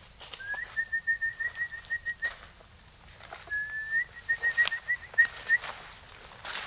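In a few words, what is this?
bird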